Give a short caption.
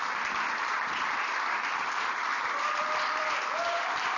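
Theatre audience applauding steadily, a dense continuous clapping, with a few voices calling out over it.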